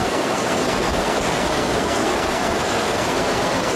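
Water pouring over a small creek waterfall and running fast below it: a steady, even rush.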